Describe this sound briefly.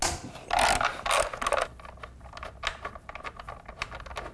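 Socket ratchet clicking in short bursts, backing out the breather bolts from a 7/16 in. deep-well socket on the air cleaner backing plate, with single sharp metal clinks in between.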